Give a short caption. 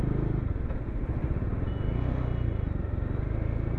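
Bajaj Dominar 400's single-cylinder engine running steadily while the motorcycle cruises along an open road.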